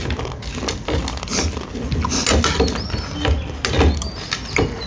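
Close-miked eating: chewing and mouth smacks, with a fork and spoon scraping and clinking on the plates, in short irregular clicks and crunches.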